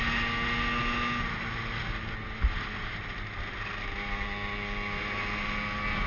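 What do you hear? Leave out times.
Derbi Senda moped engine running at a steady cruise on the move, with wind rushing over the microphone.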